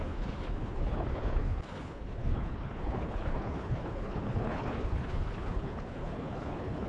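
Surf washing and foaming against a rocky shoreline, with wind buffeting the microphone in a steady low rumble. The sound drops out suddenly for a moment near the end.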